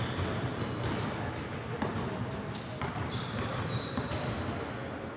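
Basketball game sounds in a large hall: a ball bouncing on the court with several sharp knocks, short high-pitched squeaks about halfway through, over a steady murmur of voices.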